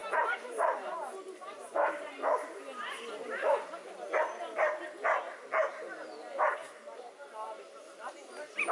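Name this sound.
dog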